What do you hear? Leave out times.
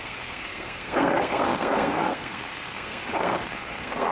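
Gas welding torch with a small tip burning steadily, a continuous hiss as its flame heats an iron bar, with a few brief louder rushes at irregular moments.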